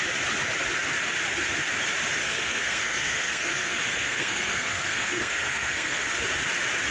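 Heavy rain pouring down on a flooded road: a dense, steady hiss that holds at the same level throughout.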